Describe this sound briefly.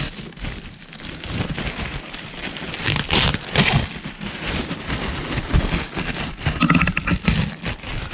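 Plastic packaging crinkling and rustling in irregular bursts, with scattered clicks and knocks, as parts are handled.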